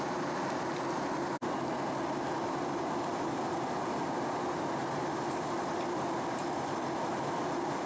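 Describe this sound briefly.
Steady cabin noise of a Boeing 737-800 airliner in flight, the hum of its CFM56-7B engines and the rush of air, heard from a passenger seat.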